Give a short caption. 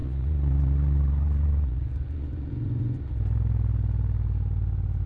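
Honda X-ADV 750's parallel-twin engine running under way through an Akrapovič exhaust, its note shifting with the throttle.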